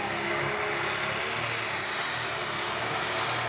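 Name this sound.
tractor engine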